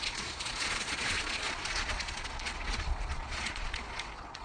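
Multi-purpose compost being scooped and tipped into a plastic tub: a steady rustle of many small ticks and scrapes.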